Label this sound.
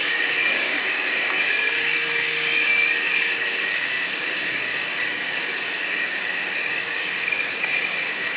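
RC helicopter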